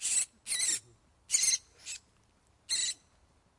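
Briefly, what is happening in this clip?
Downy woodpecker held in the hand giving loud, high-pitched calls in short bursts.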